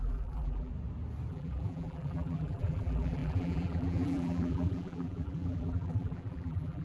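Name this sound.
vehicle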